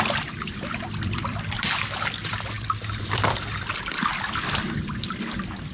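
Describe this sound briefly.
Creek water trickling and running through a breached beaver dam.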